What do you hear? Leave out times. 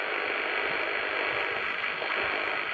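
Steady hiss and static from a CB radio receiver tuned to upper sideband at 27.555 MHz, the receiver open while waiting for a reply.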